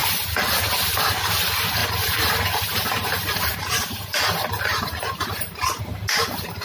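Onion-tomato masala paste sizzling in hot oil in a metal kadhai as it is stirred with a spatula, being fried until the oil separates. Three sharp knocks of the spatula against the pan stand out, the loudest about four seconds in, over a steady low hum.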